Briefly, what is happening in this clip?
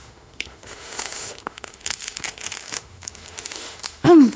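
Small seasoning sachets being torn open, squeezed and crinkled.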